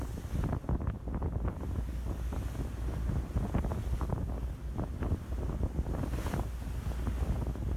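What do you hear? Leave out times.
Wind buffeting the microphone in irregular gusts on the open deck of a car ferry under way, over the rush of sea water along the hull and a steady low rumble from the ship.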